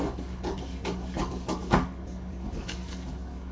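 Scissors snipping through pattern paper: a run of short cuts, the loudest about halfway through, then a few fainter ones as the neckline of the paper pattern is cut out.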